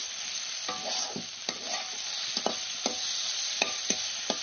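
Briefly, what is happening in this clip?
Sliced bitter gourd, onion and green chilli sizzling in oil in a kadai, with a steady sizzle and frequent short scrapes and knocks as a spatula stirs them against the pan to keep them from sticking.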